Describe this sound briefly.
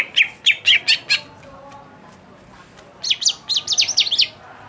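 Male greater green leafbird (cucak hijau) singing in two bursts of quick chirping notes.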